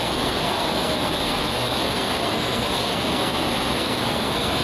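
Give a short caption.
Steady, even rushing water noise from a large aquarium's water circulation.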